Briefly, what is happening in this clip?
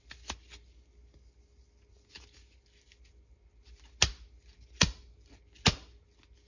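Webbing straps joined by a J-hook being jerked hard and snapping taut, a dynamic load test of the hook.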